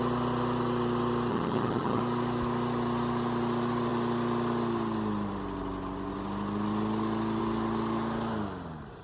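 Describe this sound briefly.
Toro Recycler 22 push mower's single-cylinder engine pull-started.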